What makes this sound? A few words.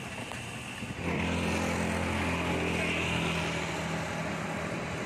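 motor vehicle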